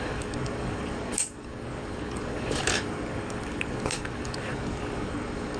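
Small plastic Kre-O building bricks being handled and pressed together: two sharp clicks, one about one and a half seconds in and one about four seconds in, with a softer plastic scrape between them.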